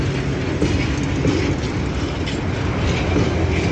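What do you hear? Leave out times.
Freight train of old four-axle Zaes-z tank wagons rolling past close by.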